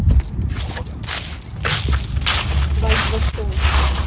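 Footsteps shuffling through dry fallen leaves, rustling with each step, roughly twice a second.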